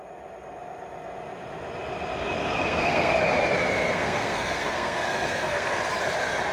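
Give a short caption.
Electric locomotive-hauled passenger train running through the station at speed, getting louder as it approaches.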